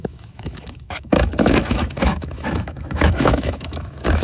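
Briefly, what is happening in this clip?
Handling noise from a coiled plastic air hose with metal fittings being moved about and set in place: irregular scraping and light clinking knocks.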